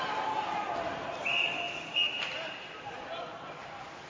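A referee's whistle blown once, a steady high tone lasting about a second, stopping play. It is heard over ice rink ambience with faint voices and a sharp knock just after.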